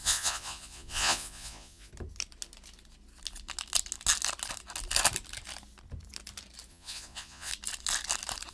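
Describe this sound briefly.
Foil wrappers of Prestige football card packs being torn open and crinkled by hand, with the cards inside being handled: repeated bursts of tearing and rustling with short pauses between them.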